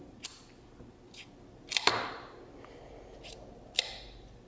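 Sharp metallic clicks, about five, from the spring-loaded stop-down and aperture levers of a Minolta MC Tele Rokkor-QF 200mm f/3.5 lens being flicked with a small screwdriver, the diaphragm snapping open and shut. The two loudest, about two and four seconds in, ring briefly.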